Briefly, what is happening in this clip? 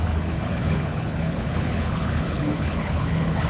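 Freight cars rolling past at close range: a steady low rumble of steel wheels on rail that swells and eases as the trucks go by, with a few sharp clicks.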